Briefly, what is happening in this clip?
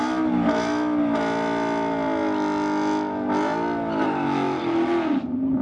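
Drag cars at the strip.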